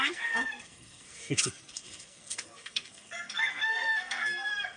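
A rooster crowing twice, each crow a long call of a second or more, with a few sharp clinks in between.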